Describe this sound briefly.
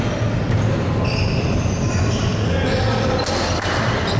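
Basketball game in play on an indoor court: a ball bouncing, sneakers squeaking on the floor, and voices of players and crowd.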